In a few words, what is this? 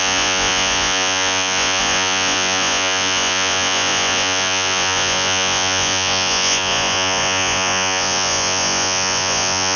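background noise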